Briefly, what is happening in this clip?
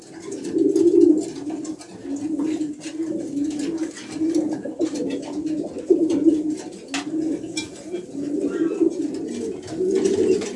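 Many racing pigeons cooing at once, a dense chorus of overlapping low, pulsing coos, with scattered light clicks and taps.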